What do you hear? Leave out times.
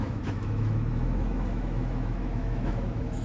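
JCB 4CX backhoe loader's diesel engine running steadily under load.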